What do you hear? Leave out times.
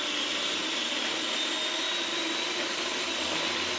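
Electric saw running steadily at an even pitch, cutting into the trunk of an Asian pear tree.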